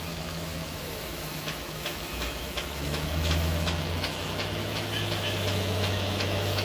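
Light scattered clicks and taps from a cardboard-and-plastic blister card being handled, over a steady low hum that grows louder about two and a half seconds in.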